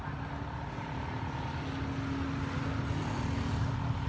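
A motor engine running, a low steady hum with faint steady tones that grows a little louder.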